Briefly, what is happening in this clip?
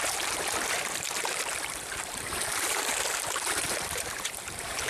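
Small lake waves lapping on a pebbly shore.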